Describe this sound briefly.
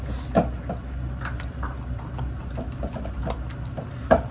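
Shih Tzus eating dry kibble: irregular crunches and small clicks of kibble against the bowls, with a few quick clusters.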